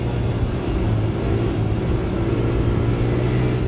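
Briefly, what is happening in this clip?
Quad (ATV) engine running hard under racing load, heard from a camera mounted on the machine itself and held in third gear; its pitch dips and rises a little through the turns.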